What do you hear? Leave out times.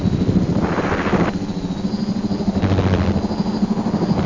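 Multirotor drone's motors and Xoar beechwood propellers humming in flight, the pitch stepping up and down as the throttle changes, with repeated short rushes of noise.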